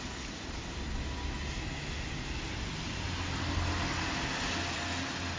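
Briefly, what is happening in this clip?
A minivan passes close by on a wet road.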